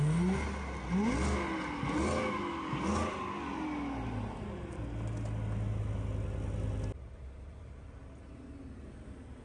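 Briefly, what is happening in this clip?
Supercharged 5.0L V8 of a Ford F-150 accelerating hard several times, its engine pitch climbing in repeated sweeps over steady road noise.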